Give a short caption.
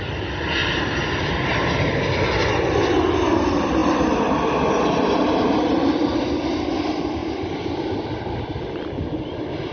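Jet engines of two airliners on approach passing low overhead, one after the other. First a Ukraine International Airlines Boeing 737, its engine whine falling in pitch as it passes.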